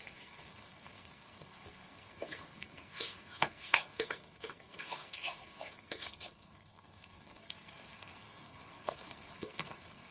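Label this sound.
ladle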